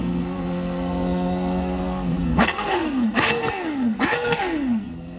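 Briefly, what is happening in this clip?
BMW S1000RR's inline-four running through an Arrow titanium full exhaust, holding a steady high note at constant throttle.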